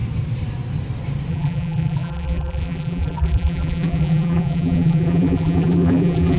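A low, steady rumble that slowly grows louder, with a faint click or two.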